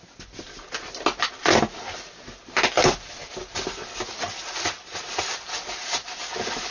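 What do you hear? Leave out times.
Cardboard shipping box being opened and unpacked by hand.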